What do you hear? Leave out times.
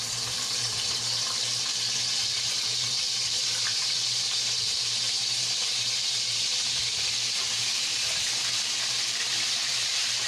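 Soy-and-calamansi-marinated chicken wings deep-frying in hot oil in a wok.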